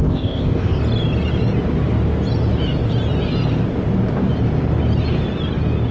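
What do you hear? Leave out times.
Harbour ambience: a steady low engine hum from fishing boats.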